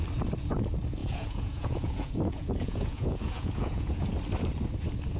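Wind buffeting the microphone during a fast mountain-bike descent on a dirt trail, with frequent short clicks and rattles from the Canyon Torque full-suspension bike over rough ground.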